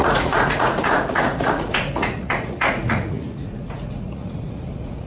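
A small group of people clapping for about three seconds, dying away; a single sharp tap near the end.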